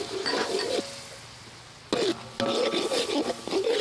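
Metal ladle stirring and scraping a thick, sticky sauce in a steel wok, with two sharp knocks of the ladle on the pan a little after two seconds in.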